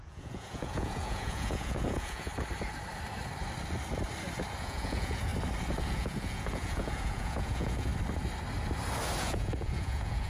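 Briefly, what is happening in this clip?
Strong wind buffeting the microphone.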